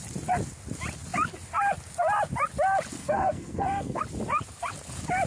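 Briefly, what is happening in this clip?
Beagle hounds giving tongue on a scent trail.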